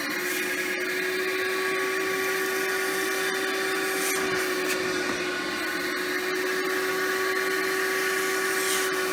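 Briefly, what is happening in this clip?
Rug Doctor carpet cleaner running, its motor giving a steady hum as the upholstery hand tool rinses and sucks the cleaner back out of a cloth seat. The pitch wavers slightly as the tool is drawn across the fabric.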